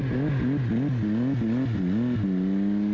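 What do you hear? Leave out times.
Yamaha snowmobile engine, ridden under changing throttle.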